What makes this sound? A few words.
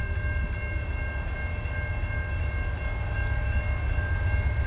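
crossing bell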